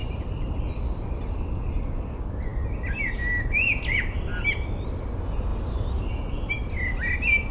Приокский р-н, Нижний Новгород, Нижегородская обл., Россия - birds nn
Nizhegorodskaya oblast', Russia, 10 June 2016